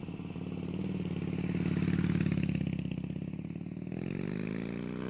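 Motorcycle engine running with an even pulsing beat, then revving up about four seconds in.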